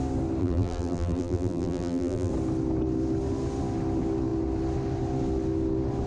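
Center-console motorboat running steadily at cruising speed: an even engine drone with a few held tones, over the rush of water along the hull and wind on the microphone.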